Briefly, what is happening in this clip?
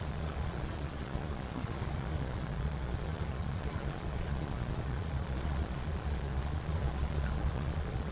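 Steady rush of river water flowing past the bank, with a fluctuating low rumble of wind on the microphone.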